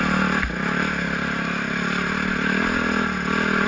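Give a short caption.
Yamaha YZ250F's single-cylinder four-stroke engine running under a rider on a rough trail, the revs rising and falling again and again with the throttle. The bike's chassis clatters and scrapes over the ground.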